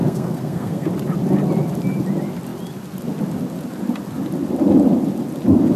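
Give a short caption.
Thunder rumbling.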